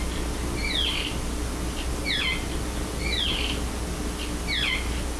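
A bird calling over and over: short falling chirps, often two notes close together, about once a second, over a steady low electrical hum.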